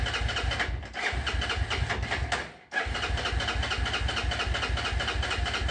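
The electric starter of a Honda 300EX quad cranks its single-cylinder four-stroke engine, turning it over in a fast, even chug that never catches. It cranks in three long runs with short breaks about a second in and about three seconds in: the engine won't start.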